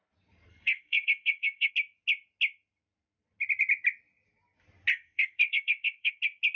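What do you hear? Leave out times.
Yellow-vented bulbul (trucukan) singing.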